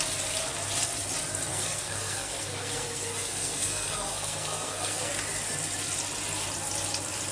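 Diced potatoes and ground spices sizzling steadily in hot oil in a nonstick wok, stirred with a silicone spatula, with faint scrapes of the spatula against the pan. The spices are being roasted (bhuna) into the potatoes.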